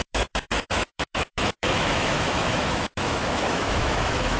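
Heavy rain falling on a paved street, a steady even hiss. The sound cuts out to silence in a rapid string of brief gaps during the first two seconds, and once more about three seconds in.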